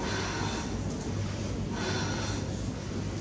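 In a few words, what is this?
breathing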